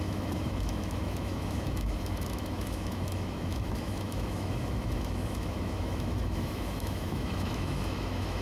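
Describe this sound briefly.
Steady low rumble of engine and road noise inside a moving car's cabin, tyres running on a wet road.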